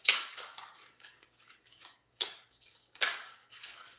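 A tarot deck being shuffled by hand: a few sharp card snaps and slaps, three louder ones near the start, past the middle and shortly after, with softer card rustles between.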